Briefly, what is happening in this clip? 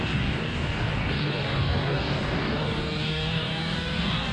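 Motor engine running steadily, its pitch sweeping up and down several times.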